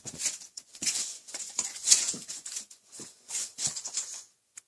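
Irregular pattering and rustling of footsteps on carpet as a dog walks down a hallway with a person following. It stops about four and a half seconds in.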